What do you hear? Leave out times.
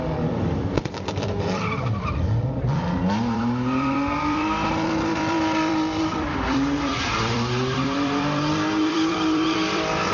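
A car drifting.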